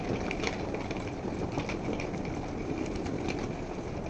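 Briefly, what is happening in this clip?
Steady rumble and hum of a large airport terminal hall, with scattered sharp clicks and taps.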